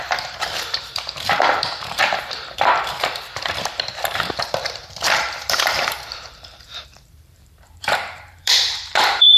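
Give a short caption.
Toy trains handled on a wooden railway track: irregular clacks, knocks and rolling rattles as wooden engines and wagons are pushed, coupled and set down.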